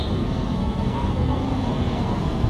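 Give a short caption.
Steady road traffic noise from passing vehicles, mixed with indistinct voices.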